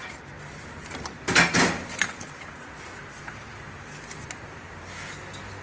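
Clatter and clicks of hands and tools working among the engine's belt, pulleys and hoses. The loudest part is a short cluster of knocks about one and a half seconds in, with scattered small clicks after it.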